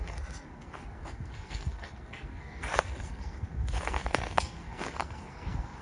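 Footsteps on dry fallen leaves and wood-chip mulch, each step giving a few crackling crunches, more of them and louder in the second half.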